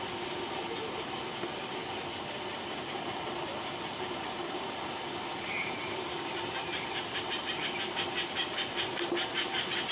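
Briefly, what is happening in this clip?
Insects singing.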